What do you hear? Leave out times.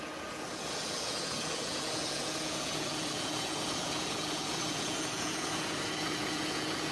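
Ford Transit van's engine idling steadily.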